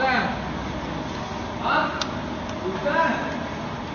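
Brief snatches of a voice, three short utterances, over a steady low hum, with one sharp click about two seconds in.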